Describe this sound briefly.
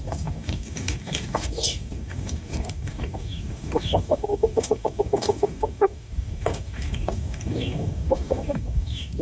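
Chickens clucking in short, scattered calls.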